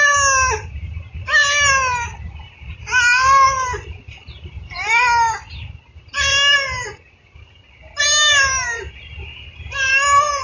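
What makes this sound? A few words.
cat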